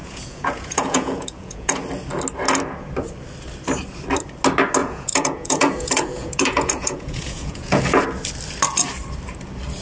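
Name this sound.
spanner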